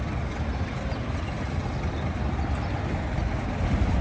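Steady low rumble of city street traffic, a continuous noise with no distinct events.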